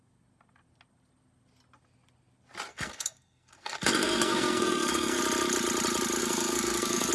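A 49cc two-stroke mini dirt bike engine is pull-started: a short rasp of the recoil starter about two and a half seconds in, then the engine catches about a second later and runs at a steady speed for about four seconds before cutting off suddenly.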